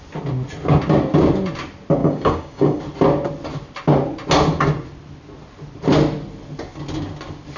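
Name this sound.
microwave casing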